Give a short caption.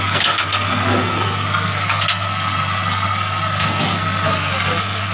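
JCB 3DX backhoe loader's diesel engine running steadily while it digs, with a steady high whine over the low engine hum and several sharp knocks scattered through.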